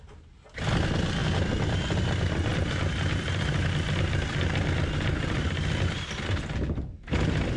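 A power saw cutting into the wood framing of a garage stud wall: it runs for about six seconds with a faint wavering whine, stops, then runs again briefly near the end.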